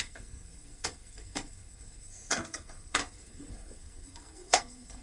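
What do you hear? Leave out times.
About nine sharp light clicks and knocks at irregular intervals, the sound of small objects being picked up and handled.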